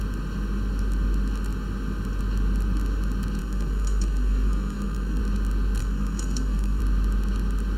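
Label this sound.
background noise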